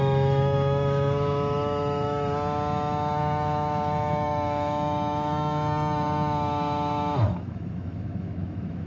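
Megawise vacuum sealer's pump motor running with a steady hum that rises slightly in pitch as it draws the air out of the bag of apple slices. It cuts off about seven and a half seconds in, winding down in a quick falling whine, and a short beep sounds near the end.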